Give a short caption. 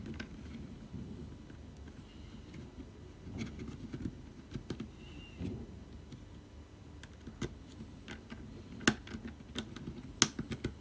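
Small screwdriver working at the screws of a Packard Bell Dot S netbook's chassis: faint, irregular clicks and scratches of the tip on screw heads and plastic.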